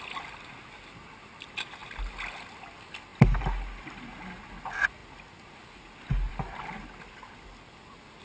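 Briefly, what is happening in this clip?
Water splashing and lapping along a sea kayak's hull as it is paddled, with recurring stroke splashes. Several low thumps break in.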